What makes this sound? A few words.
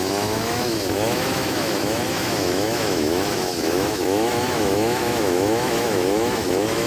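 chainsaw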